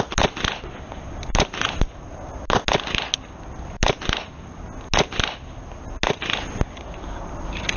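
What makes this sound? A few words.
pistol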